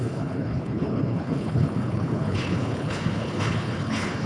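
Steady rushing outdoor noise, and from about halfway footsteps crunching on gravel, roughly two steps a second.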